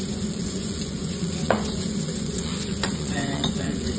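Slices of beef sizzling on the wire mesh of a tabletop yakiniku grill, over a steady low hum. A couple of light clicks come through, a little under two seconds and about three seconds in.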